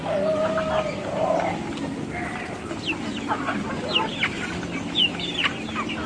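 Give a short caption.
A large flock of chickens clucking, with many short calls overlapping one another without a break.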